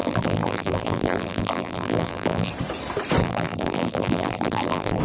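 Large hailstones pelting a terrace roof and patio floor in a violent hailstorm: a hiss of falling hail with loud, irregular cracks of single stones striking, several a second.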